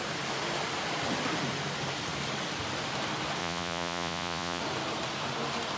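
Electric model train running on its track: a steady, even rushing noise with no distinct clicks or beats.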